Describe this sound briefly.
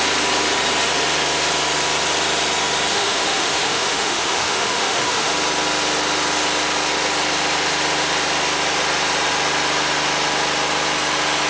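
Wood-Mizer LT50 Wide portable sawmill's engine running steadily.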